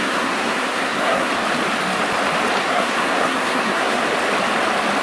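A small, fast taiga river rushing over a shallow riffle: a steady rush of water.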